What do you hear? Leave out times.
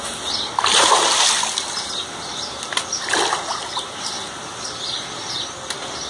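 A hooked fish thrashing at the water's surface during the fight, giving a handful of irregular splashes over a steady background.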